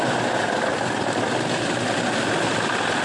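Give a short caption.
Yulong TR-A80130 drum wood chipper running steadily under load, its drum and chain-plate feed conveyor carrying logs and branches in to be chipped. The noise swells a few times as the wood reaches the drum.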